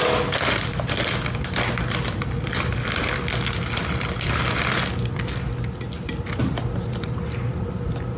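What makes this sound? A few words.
plastic bag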